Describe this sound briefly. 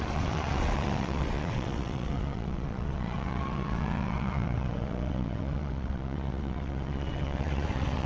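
Traffic passing on a rain-wet road.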